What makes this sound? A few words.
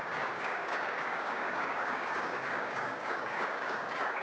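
audience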